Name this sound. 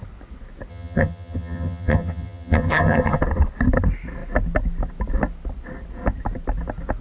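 fishing reel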